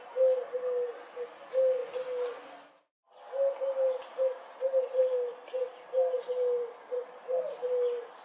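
Rock pigeons cooing: a steady run of short, low, slightly falling coos, about two a second, broken by a brief silence about three seconds in.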